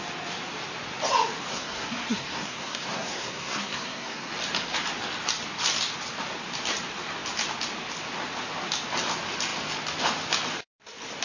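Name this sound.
hiss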